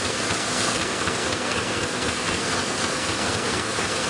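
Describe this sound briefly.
Threshing separator running steadily under belt drive from a steam traction engine while the last sheaves are fed through it.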